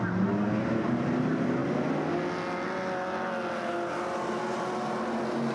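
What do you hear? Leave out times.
A pack of UMP street stock race cars with V8 engines racing together. Several engines sound at once, their pitch rising and falling continuously as the cars accelerate and lift through the turns.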